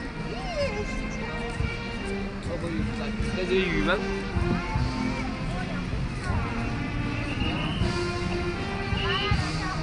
Heping Park, Shanghai - Saxophone performances
Saxophone performances, community groups, Binaural recording, Zoom H6+ Soundman OKM II